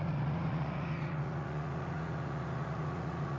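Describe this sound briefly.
1993 Briggs & Stratton opposed-twin lawn tractor engine running smoothly just after starting, a steady purr.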